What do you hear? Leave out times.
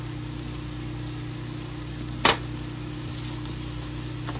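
A steady low kitchen hum with a faint hiss while mushrooms, spinach and broccoli cook quietly in a nonstick frying pan.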